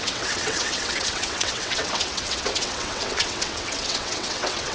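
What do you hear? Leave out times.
Steady rain falling, with many single drops ticking sharply among the hiss.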